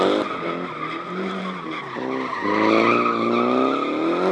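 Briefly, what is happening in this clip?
SR20-engined Nissan Silvia S14 drift car sliding through a corner: the engine revs rise and fall again and again while the rear tyres squeal in two long, steady screeches.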